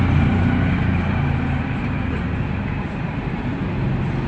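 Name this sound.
vehicle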